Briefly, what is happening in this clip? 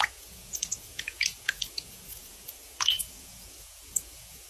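Ear-cleaning tools working close against the ear, heard as faint, irregular soft clicks and crackles.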